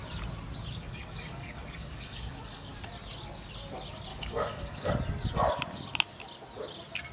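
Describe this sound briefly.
Close-up eating sounds: chewing and mouth noises.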